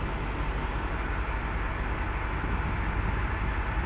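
Steady low rumble of vehicle engines, with no distinct events.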